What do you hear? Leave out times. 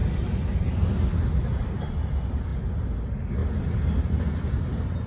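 Freight train of covered hopper cars rolling past on the rails: a steady low rumble that slowly fades as the cars move away.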